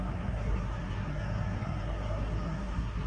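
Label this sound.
boat motor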